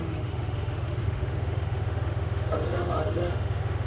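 Tractor diesel engine running steadily at a constant low speed, with no change in pitch.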